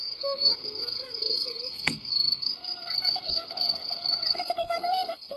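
Crickets chirping steadily in a rapid, high pulsing trill, as night-time ambience. A faint wavering lower tone runs beneath, and there is one sharp click about two seconds in.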